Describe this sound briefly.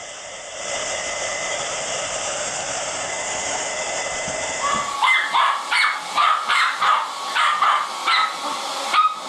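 Hand-held hair dryer blowing steadily, its hiss carrying a thin steady whine.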